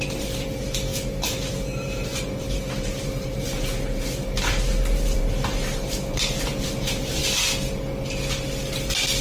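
Hands mashing and kneading boiled potato with cooked sama rice on a steel plate: soft squishing with a few light clicks of fingers against the plate, the loudest near the end, over a steady faint hum.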